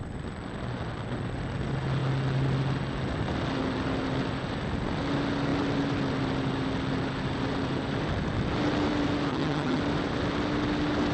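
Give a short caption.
Motor and propeller of an RC model airplane running at steady high power, its hum creeping slightly higher in pitch.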